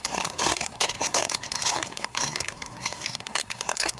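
Rustling and clicking handling noise from a hand-held camera being moved about, with shirt fabric brushing over the microphone; it stops near the end.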